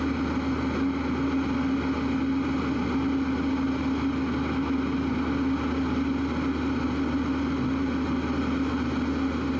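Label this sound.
road roller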